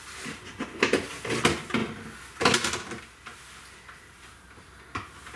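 Irregular light knocks and clatter of a plastic container and other household items being handled and set down, the loudest knocks about two and a half seconds in and a single sharp knock near the end.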